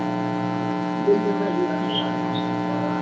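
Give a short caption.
Steady electrical hum: a low buzz with many even overtones, holding constant throughout.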